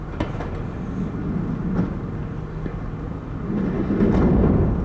Soundscapes > Urban
An early morning recording in Lichfield city centre using my new Roland CS-10EM's Binaural Mics.
ambience, city-centre, field-recording, lichfield, morning, public, quiet